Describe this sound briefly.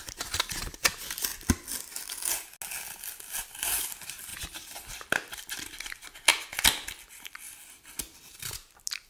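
A toothbrush's plastic blister pack crinkling and crackling as it is handled and torn open, with irregular sharp clicks and snaps throughout.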